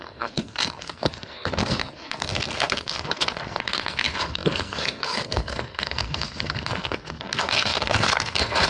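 Cardboard toy box and its clear plastic packaging being handled and torn open: irregular crinkling, crackling and tearing, loudest near the end.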